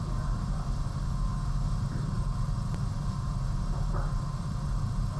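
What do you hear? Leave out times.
Steady low rumble of room background noise, with no clear foreground sound.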